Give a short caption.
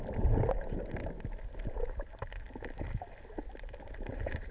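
Water gurgling and sloshing close to the microphone.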